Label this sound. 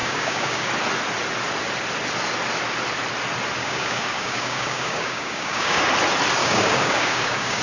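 ambient noise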